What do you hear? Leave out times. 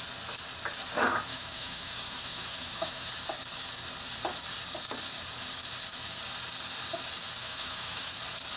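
Food frying in a hot pan.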